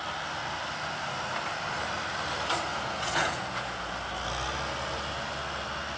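Kubota M6040SU tractor's diesel engine running steadily while plowing. Two sharp knocks sound about half a second apart a little past the middle.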